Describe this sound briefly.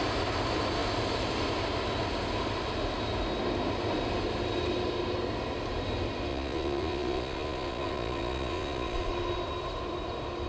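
Twin jet engines of a Boeing 767-300F freighter running at taxi power.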